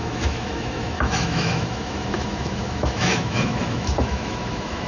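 Chef's knife chopping grilled chicken breast on a plastic cutting board: a few sharp knocks of the blade on the board at uneven intervals, the loudest a little over a second in, with faint scraping of the blade through the meat between them.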